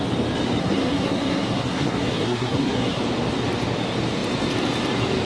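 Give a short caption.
Steady outdoor noise of wind and distant traffic with a low hum.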